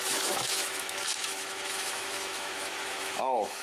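Plastic bags and bubble wrap rustling and crinkling as hands rummage through packed items in a cardboard box, with a few light clicks and knocks.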